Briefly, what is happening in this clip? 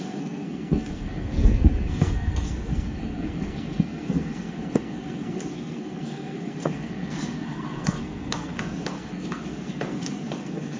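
Ambient sound of a narrow city alley: a steady background hum with scattered small clicks and knocks.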